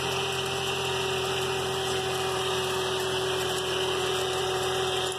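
A 2003 GMC Envoy's 4.2-litre six-cylinder engine idling steadily, with a steady whine over it. It now runs without the miss, the misfire cured by a replacement coil pack on cylinder four.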